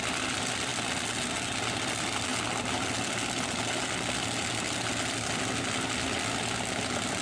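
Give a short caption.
Supercharged, nitromethane-burning fuel altered dragster engines idling steadily on the track before a run.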